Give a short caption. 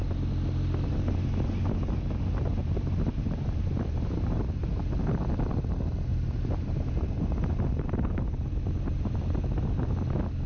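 BMW R1200GS flat-twin boxer engine running under load while climbing.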